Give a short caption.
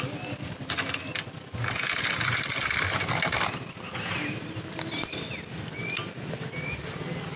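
Baitcasting fishing reel handled for a cast: a few sharp clicks.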